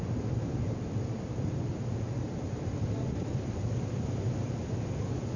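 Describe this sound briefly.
Steady, loud drone of a ship's machinery on board: a constant low hum under an even hiss, with no change.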